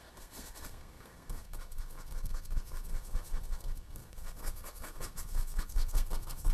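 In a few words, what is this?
paintbrush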